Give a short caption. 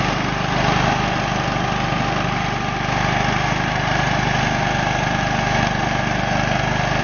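Grillo Climber 7.13 ride-on mower's engine running steadily while the mower cuts tall, dense grass.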